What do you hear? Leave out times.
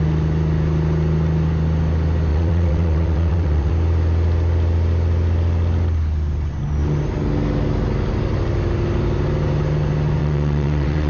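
Straight-piped Freightliner Classic XL diesel engine pulling under load, loud and steady.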